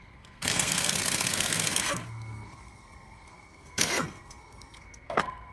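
Pneumatic impact wrench hammering in one rapid burst of about a second and a half, undoing a fastener in the planetary carrier of a final drive gearbox. Two sharp metal clanks follow, about two and three and a half seconds later.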